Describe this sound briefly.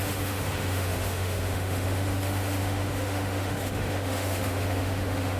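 Prinoth AHWI Raptor 800 tracked forestry mulcher, 640 hp, running steadily under load as its rotor grinds logs and brush, a constant heavy drone with scattered cracks of wood being chewed up.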